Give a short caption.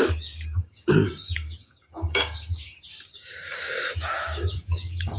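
Chickens clucking and small birds chirping, with the close sounds of someone eating: chewing and a metal spoon clicking against a bowl.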